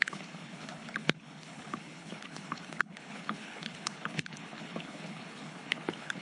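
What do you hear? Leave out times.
Rain falling on and around a kayak: a steady hiss with irregular sharp ticks of drops landing close by.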